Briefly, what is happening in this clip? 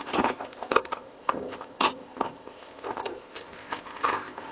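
Metal wrench clinking, scraping and clicking against metal fittings on a scrapped water heater as they are worked loose, in irregular bursts, with pieces of broken drywall knocking and shifting.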